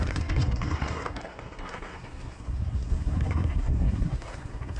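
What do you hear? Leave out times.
Mountain bike riding down a rough trail: tyres rolling over dirt and stones, the bike rattling with many small clicks, and wind buffeting the microphone.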